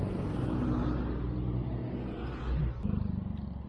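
Motor vehicle engines passing close by, an oncoming pickup truck and a motorcycle, heard as a steady low engine hum over wind and road noise on a moving bicycle's camera; the engine note shifts about three seconds in and fades toward the end.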